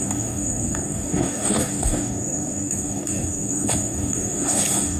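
A handful of faint, sharp, irregular clicks of a stylus tapping and writing on a tablet screen, over a low steady electrical hum.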